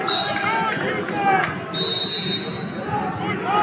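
Busy wrestling-hall background of overlapping voices from coaches and spectators, with a few short, high-pitched steady tones cutting in, the longest about two seconds in.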